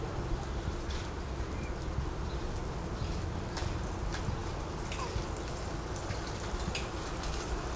Poznan, Sobieskiego housing estate - linden tree
a linden tree with a swarm of bees and bumblebees buzzing and collecting nectar.